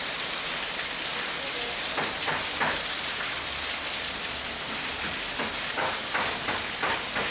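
Heavy rain pouring down, a steady loud hiss, with short splashing knocks on a wet floor: three a little after one and a half seconds in, then a quicker run of about eight near the end.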